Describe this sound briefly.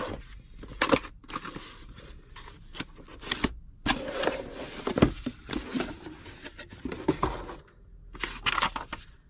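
Cardboard packaging being unpacked by hand: a run of irregular scraping, rubbing and papery rustling as a printed card sleeve comes off a white cardboard box and the box is opened.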